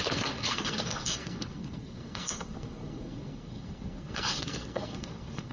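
A strip of black paper being handled on a wooden table: quiet sliding and rustling with a few light clicks as it is picked up and bent toward a fold, the sharpest click about two seconds in.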